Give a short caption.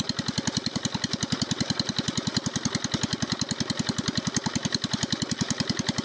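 Old 12-horsepower single-cylinder diesel engine turning over with a few slow, faint strokes.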